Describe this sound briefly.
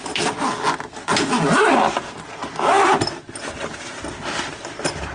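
Zipper of a soft guitar gig bag being pulled open, with rustling and handling knocks as the guitar is taken out.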